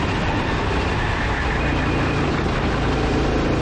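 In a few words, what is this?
go-kart engine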